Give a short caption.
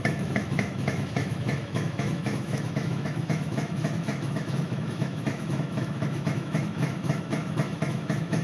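Yamaha two-stroke motorcycle engine idling steadily on a cold start, a quick even run of exhaust beats.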